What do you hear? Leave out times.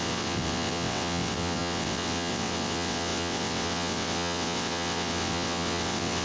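Injection molding machine's hydraulic pump running, a steady loud mechanical hum and hiss mixed with the running noise of the plastics factory, as the machine is readied for purging.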